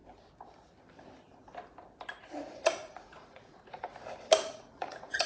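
Irregular plastic clicks and rattles from a toy plush-stuffing machine being worked by hand, sparse at first, with a few sharper clicks in the second half.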